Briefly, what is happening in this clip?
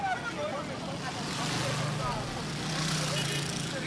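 Busy street noise: several people's voices talking and calling at a distance over motorcycle engines running past.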